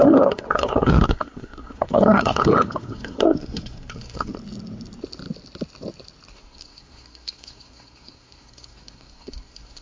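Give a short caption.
Water splashing and sloshing around an underwater camera as a spearfisher surfaces, with a steady underwater hiss before and after.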